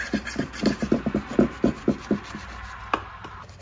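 A knife scraping around the inside edge of a glass baking dish in a run of short, quick strokes, loosening a freshly baked pineapple upside-down cake from the sides, with a single sharp tap about three seconds in.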